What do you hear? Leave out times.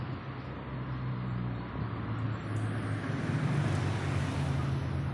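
Road traffic.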